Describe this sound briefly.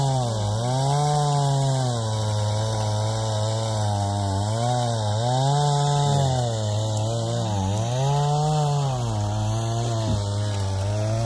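Gasoline chainsaw cutting wood.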